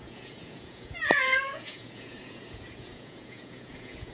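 A domestic cat meows once: a single short call about a second in, lasting about half a second.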